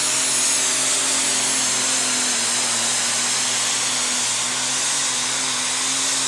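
Super stock pulling tractor's turbocharged engine running flat out under load as it drags the weight-transfer sled, a loud steady drone with a high whine on top. The sound cuts off suddenly near the end.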